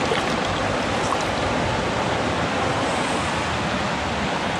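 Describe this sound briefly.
Small creek's water running steadily over riffles, an even rushing wash.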